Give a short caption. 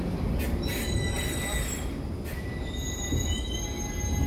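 Stockholm metro C6 train braking to a stop.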